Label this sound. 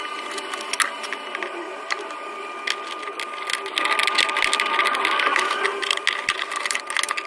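metal hardware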